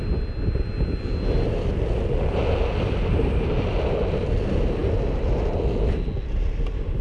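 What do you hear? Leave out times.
Wind rushing over the camera microphone of a paraglider in flight.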